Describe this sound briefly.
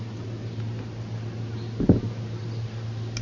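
Snap-ring clips being worked onto the metal mounting pins of an antenna mount.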